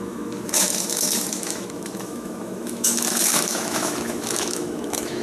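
A plastic zip-top bag crinkling as crumbled Oreo cookies are pinched out of it, in two main bursts about a second in and about three seconds in, with a few lighter rustles after.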